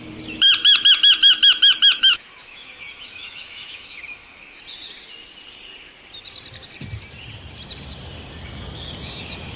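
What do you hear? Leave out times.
Animal calls.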